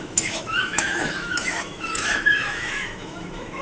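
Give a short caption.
Spatula stirring and scraping cluster beans and potatoes through masala and water in a kadhai.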